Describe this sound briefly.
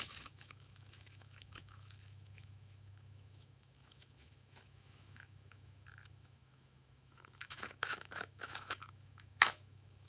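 Clear glossy slime being squeezed, poked and kneaded by hand, giving sticky clicks, pops and crackles in clusters.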